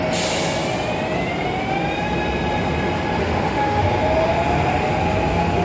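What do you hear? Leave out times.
SEPTA Market-Frankford Line M-4 elevated train pulling out and accelerating.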